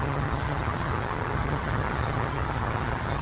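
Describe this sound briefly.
Open-air countryside ambience.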